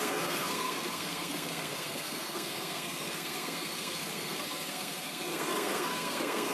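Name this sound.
scooter engine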